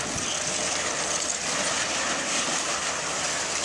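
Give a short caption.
Bobcat 753 skid-steer loader's diesel engine running steadily while the machine breaks up and crushes a shed's wooden framing and corrugated metal sheeting, with continual cracking, snapping and scraping of wood and metal.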